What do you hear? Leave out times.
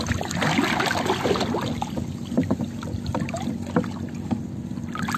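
Sea water lapping and splashing around a small outrigger canoe, with a few scattered small knocks.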